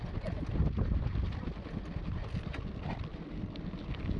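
Wind buffeting the microphone of a camera on a moving mountain bike, over a low rumble of tyres on the road and small scattered rattles from the bike.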